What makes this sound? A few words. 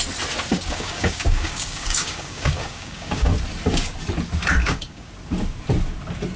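keys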